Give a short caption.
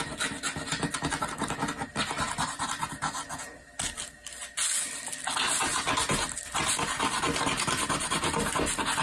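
Fingernails scratching and scraping a dried blue coating off a printed board in quick, continuous strokes, stopping briefly a few times.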